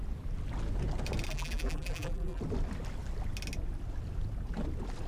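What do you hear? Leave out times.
Fishing reel's drag clicking in three short rapid bursts.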